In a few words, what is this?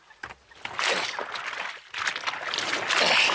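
water splashing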